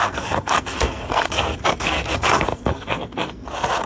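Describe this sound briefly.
Scissors cutting through printer paper in a run of quick snips, trimming the excess margin off a paper template.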